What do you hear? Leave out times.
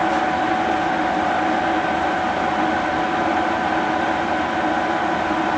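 Mitsubishi Fuso Aero Star (2PG-MP38FK) city bus heard from inside the cabin, its engine running at a steady, unchanging note over a low hum, with a few faint clicks.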